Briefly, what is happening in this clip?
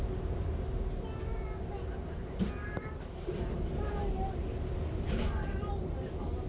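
Steady low rumble and hum of an Amtrak passenger train running, heard from inside the coach, with indistinct chatter of other passengers over it.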